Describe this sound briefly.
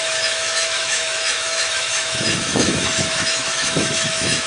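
Coffee beans tumbling in the rotating drum of a Cormorant CR600 gas coffee roaster, a steady hiss with a steady machine hum, in the Maillard phase before first crack.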